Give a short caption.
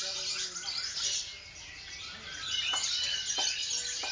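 Caged lovebirds chattering and screeching in a dense, rapid, high-pitched stream, dipping briefly a couple of times.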